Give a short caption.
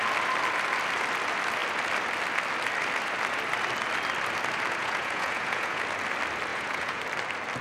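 Large crowd applauding steadily in an arena.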